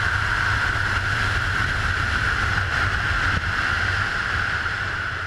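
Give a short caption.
Wind rushing over a head-mounted action camera under a parachute canopy during descent and landing approach.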